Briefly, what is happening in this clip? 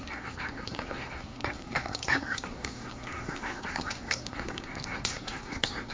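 A chihuahua gnawing a crisp, dried duck knee-joint treat: irregular crunching and cracking bites and clicks of teeth on the bone.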